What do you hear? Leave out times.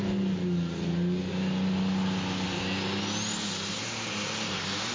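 Pulling tractor's engine running hard under full load as it drags the weight-transfer sled down the clay track, its pitch wavering up and down.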